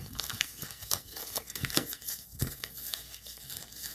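Foil-backed origami paper crinkling and rustling as it is folded and creased by hand, a run of faint, irregular crackles.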